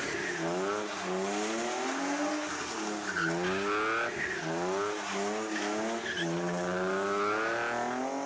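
BMW E36 328i's 2.8-litre straight-six revving up and down over and over as the car spins donuts, its pitch rising and falling every second or so, with the rear tyres sliding on wet tarmac.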